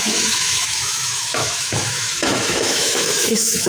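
Keema and cauliflower sizzling in hot oil and spices in an aluminium pressure cooker, a steady frying hiss, with a few sharp knocks of a spoon against the pot about halfway through as the mix is stirred.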